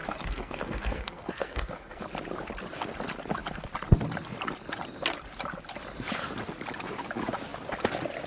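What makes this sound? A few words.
truck, dogs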